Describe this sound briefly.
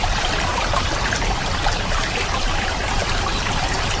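Steady noise of running, trickling water, like a small stream.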